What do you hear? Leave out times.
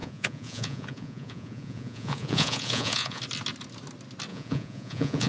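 In-cab sound of a Nissan Xterra with its 4.0-litre VQ40DE V6 creeping along a rough dirt trail.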